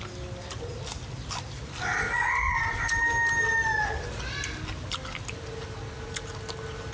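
A rooster crowing once, a drawn-out call of about two seconds starting about one and a half seconds in.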